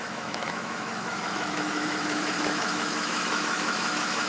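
The 6.0-litre Power Stroke V8 turbo-diesel of a 2006 Ford F550 wrecker idling steadily, with a steady hum coming in partway through and the sound growing slightly louder.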